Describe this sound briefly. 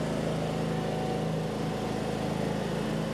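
A Toro Wheel Horse riding mower's 16 hp Briggs & Stratton engine running steadily while the mower is driven at low speed.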